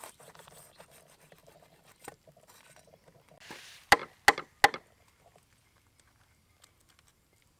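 Cleaver chopping fish on a round wooden chopping board: three sharp, loud chops about a third of a second apart a little past halfway, after fainter knocks of the blade and board.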